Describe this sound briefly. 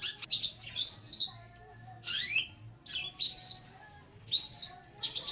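Long-tailed shrike (cendet) singing: a fast, near-continuous stream of short high notes and quick trills, broken by brief pauses between phrases.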